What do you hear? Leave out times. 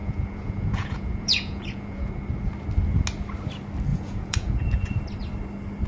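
Pet budgerigars chirping.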